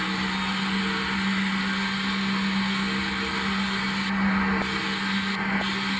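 Sharpening machine's electric motor running with a steady hum while its spinning abrasive wheel grinds the bevel on the steel jaws of manicure nippers, adding a continuous hiss.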